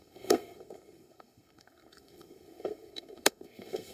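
Clear plastic compartment tackle box being handled, with plastic clicks and light knocks of its lid and contents; several sharp clicks, the loudest about three and a half seconds in.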